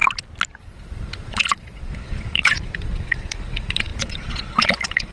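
Sea water sloshing and splashing against a camera held at the surface, with irregular crackling splashes and gurgling as it dips under the water.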